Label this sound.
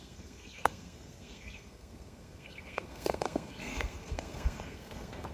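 golf putt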